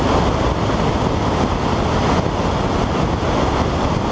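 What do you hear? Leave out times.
Steady, deep rush of wind buffeting the onboard camera's microphone on a Skywalker FPV plane in flight at altitude.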